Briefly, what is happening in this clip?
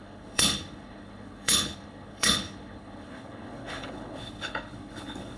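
Three sharp hammer blows on a center punch, each ringing briefly, punching marks into a 6 x 30 mm flat steel bar.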